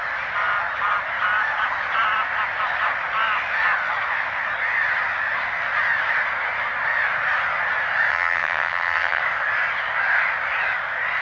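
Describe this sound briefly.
Dense, unbroken chorus of gulls calling at a breeding colony, Mediterranean gulls giving their courtship-display calls among them.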